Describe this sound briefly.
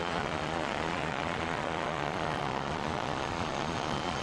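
Steady, loud street noise of running vehicle engines and traffic, an even rumble with no sharp events.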